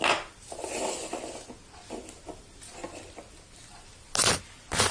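Wheel center caps being handled and set down on a wooden floor: a few sharp clicks at the start, light scraping and rustling about a second in, then two short knocks near the end.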